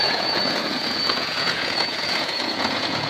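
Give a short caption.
Electric model trains running on a Hornby OO gauge layout: motors whining and wheels clattering steadily on the track.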